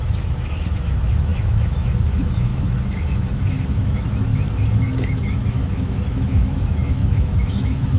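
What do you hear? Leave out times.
Outdoor ambience: a steady low rumble, with many short, faint chirps of small birds over it.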